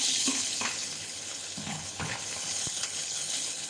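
Chopped onions sizzling in hot oil in a steel kadhai, stirred with a steel spoon that scrapes and taps lightly against the pan. The sizzle is strongest at first and eases slightly as the onions settle into the oil.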